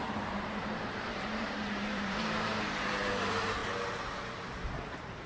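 Road traffic noise from the adjacent street, with a motor vehicle passing that swells about two and a half to three and a half seconds in and then fades. A single short tap sounds about four and a half seconds in.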